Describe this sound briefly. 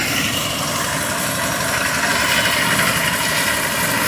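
An engine running steadily.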